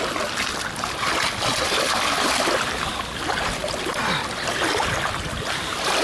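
Feet wading through shallow river water and a fishing keepnet being handled in it, with irregular splashes and sloshing.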